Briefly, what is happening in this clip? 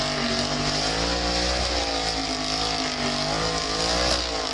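Drag car doing a burnout: its engine is held at high revs that rise and fall unevenly, and its rear tyres spin and squeal on the track in a steady hiss.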